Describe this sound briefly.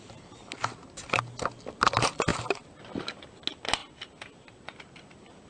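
Handling noise.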